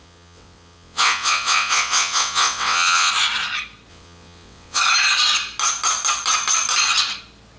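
Metal spoon scraping and clinking against a bowl in quick strokes as soft fresh cheese is scooped out, in two runs of a couple of seconds each with a short pause between.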